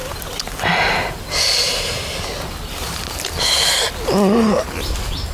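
A man waking and stretching: three breathy sighs or sniffs, then near the end a short wavering groan and a longer groan that falls slightly in pitch.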